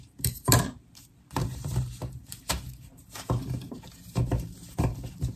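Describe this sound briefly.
Kitchen scissors cutting through fibrous lemongrass stalks, with short snips at irregular intervals and quieter rustling of the stalks being handled between them.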